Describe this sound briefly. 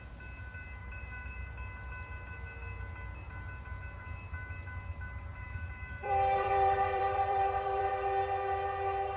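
Norfolk Southern diesel locomotive's multi-chime air horn sounding the grade-crossing signal: long, long, short, long, as the train approaches, over the low rumble of freight trains on the line.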